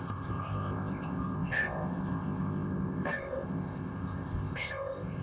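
Domestic tabby cat meowing three times, short calls about a second and a half apart, the middle one falling in pitch.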